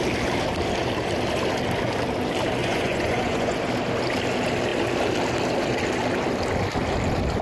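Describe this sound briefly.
Water rushing and lapping steadily along the hull of a small sailboat under way.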